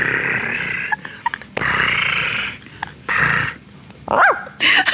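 Person imitating a dog's noises: four breathy, rasping stretches and a short yip about four seconds in.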